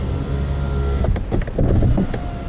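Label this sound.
power window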